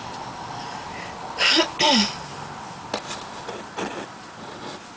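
A young woman sneezing: two loud, sharp bursts in quick succession about two seconds in, each trailing off in a falling voiced tone.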